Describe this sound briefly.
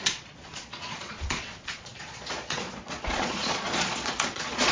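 Heavy brown kraft-paper wrapping being slit with a box cutter and pulled, rustling and crinkling in an uneven run of short strokes.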